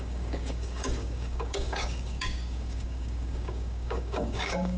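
Loose steel hardware from a leaf-spring mount, the U-bolts and tow perch, clinking and ticking a handful of times as it is worked off by hand, with a small cluster of clinks near the end. A steady low hum runs underneath.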